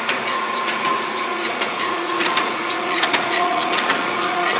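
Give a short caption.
Okamoto 12x24 surface grinder running and taking a light finishing pass of about two ten-thousandths: a steady whine from the spindle and machine with a fine crackle of the wheel grinding steel.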